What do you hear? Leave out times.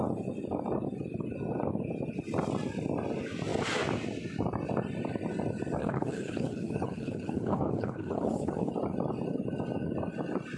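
Car driving on a road.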